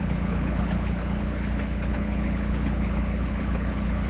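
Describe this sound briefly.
Engine of a miniature railway Hymek-style locomotive running steadily as it hauls the train.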